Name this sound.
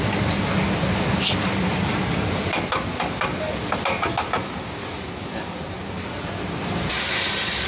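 brake hardware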